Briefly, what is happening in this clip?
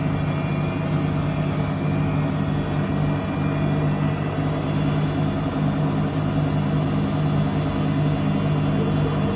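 Samsung front-loading washing machine spinning a duvet.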